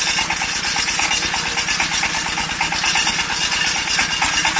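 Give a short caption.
An engine running steadily at an even pace, with no change in speed.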